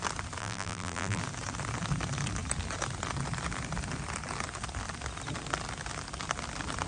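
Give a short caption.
Thunderstorm: steady rain with scattered drop ticks, over a low thunder rumble that swells a few times.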